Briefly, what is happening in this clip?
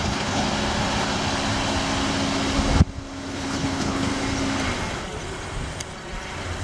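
Steady hum of a car idling close by, with wind noise on the microphone.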